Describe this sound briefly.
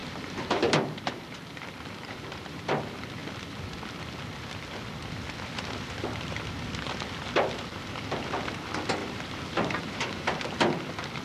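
Strong wind blowing over a cornfield and across the camcorder's microphone: a steady hiss with scattered sharp crackles and pops.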